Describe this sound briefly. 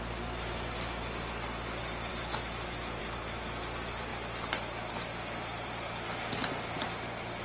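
Steady fan-like room hum with a few faint clicks and taps.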